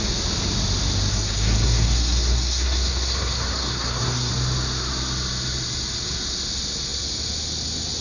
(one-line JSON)
{"title": "Sec., Jiayuan Rd., Shulin Dist., New Taipei City - Cicada and traffic sounds", "date": "2012-07-08 10:32:00", "description": "Cicada sounds, Traffic Sound\nBinaural recordings, Sony PCM D50+Soundman okm", "latitude": "24.95", "longitude": "121.39", "altitude": "30", "timezone": "Asia/Taipei"}